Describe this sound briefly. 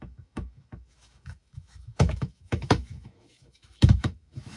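Hard plastic clicks and knocks from a DeWalt drill's plastic housing halves being handled, fitted together and set down on a cutting mat. They come in irregular clusters.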